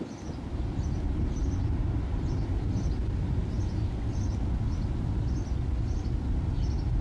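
Steady low rumble with a bird chirping over it, in short high calls repeated about twice a second.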